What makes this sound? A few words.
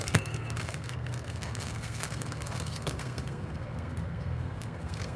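plastic packaging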